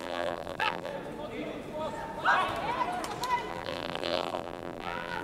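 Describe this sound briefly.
Overlapping shouts and chatter of coaches and spectators in a large sports hall.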